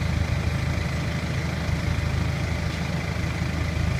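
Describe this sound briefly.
An engine idling steadily, a low even hum.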